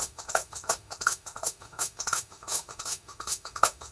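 Hand spray bottle pumped over and over in quick short squirts, about three a second, each a brief hiss. The sprayer is playing up and spitting rather than misting evenly.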